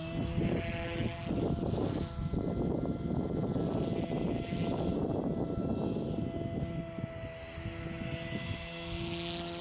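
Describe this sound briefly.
Electric RC helicopter (SAB Goblin Fireball) in flight.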